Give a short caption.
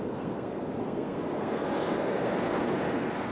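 Ocean surf washing onto a beach.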